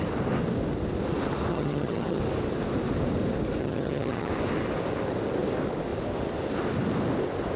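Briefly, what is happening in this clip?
Strong, steady wind rushing and buffeting over the camera microphone during skydiving freefall.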